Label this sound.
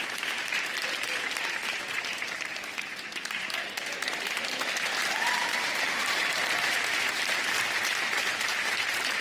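applause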